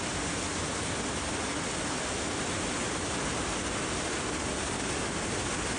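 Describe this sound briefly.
Automatic gantry car wash at work: high-pressure water jets spray the car's sills and lower body and water streams off onto the wash-bay floor, making a steady rushing hiss.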